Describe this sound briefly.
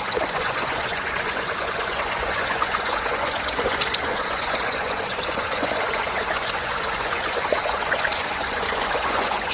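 Muddy rainwater runoff rushing down a small earthen gully and pouring over a drop in a steady, splashing rush.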